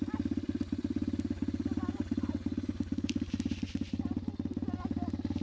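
KXD 125cc four-stroke dirt bike engine idling steadily through its sport exhaust, with a fast, even beat.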